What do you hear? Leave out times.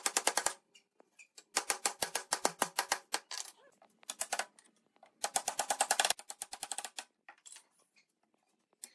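Hammer knocking pine slats into the rails of a wooden bed guardrail, in quick runs of rapid, sharp knocks separated by short pauses.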